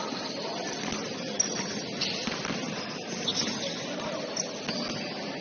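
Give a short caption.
Basketball court sounds: scattered sharp knocks of a ball bouncing and short high squeaks of sneakers on the floor, over the steady noise of the gym.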